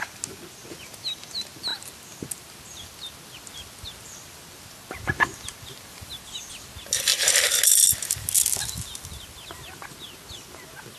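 Mallard ducklings peeping: short, high, upward-flicking chirps, scattered and repeated. About seven seconds in comes a brief loud noisy burst, the loudest sound here.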